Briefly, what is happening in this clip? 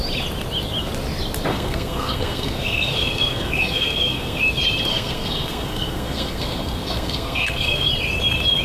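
Several songbirds singing and calling, with short chirps and trills overlapping throughout, over a steady low background noise.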